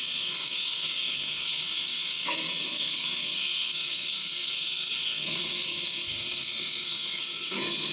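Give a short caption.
Instant Pot pressure cooker venting steam through its quick-release valve into a PVC pipe that runs down into a glass vase: a steady high hiss. It slowly weakens as the pressure drops.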